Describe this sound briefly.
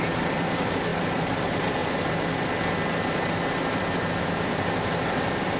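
Helicopter engine and rotors running steadily in flight, heard from inside the cabin: a loud, even drone with a steady low hum and a faint high whine.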